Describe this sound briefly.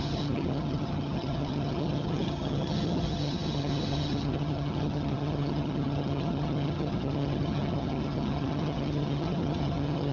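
Wind rushing over the microphone of a camera on a road bike riding at about 35 km/h: a loud, steady, low rumble.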